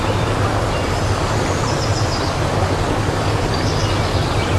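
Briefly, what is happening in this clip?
Steady rushing of a river, with a low steady rumble underneath and songbirds chirping and singing on and off.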